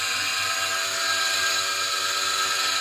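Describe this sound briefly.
Vacuum pump of a single-bucket milking machine running with a steady mechanical hum.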